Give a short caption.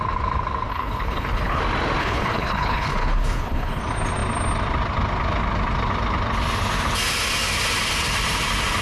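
Heavy truck running, with long hisses of air from its brakes.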